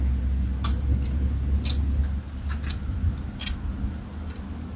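Several short, sharp clicks at uneven intervals, about seven in four seconds, over a low steady rumble that eases off about halfway through.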